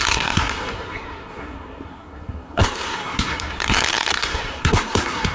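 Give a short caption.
Aerial firework shells launching and bursting: about nine sharp booms, some in quick pairs.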